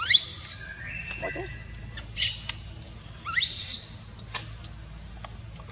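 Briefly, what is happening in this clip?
Baby macaque crying in distress: four short, shrill squeals that each rise sharply in pitch.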